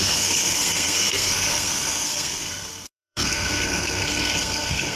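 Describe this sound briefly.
Chicken and onion masala frying in a non-stick kadai, sizzling steadily, with a wooden spatula stirring and now and then knocking sharply against the pan.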